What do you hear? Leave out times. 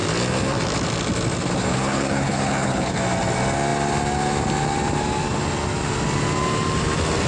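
1993 Yamaha Razz moped's small two-stroke engine under way.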